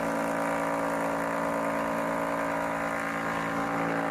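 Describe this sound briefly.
Disc wood chipper running with a steady mechanical hum while scraps of wood veneer are fed in on its conveyor belt.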